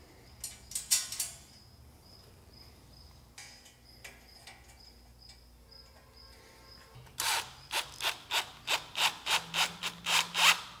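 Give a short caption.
Bolts being tightened on a steel grill guard with a cordless drill while a ratcheting wrench holds the nut. It comes as runs of quick, even clicks in several spells with short pauses between.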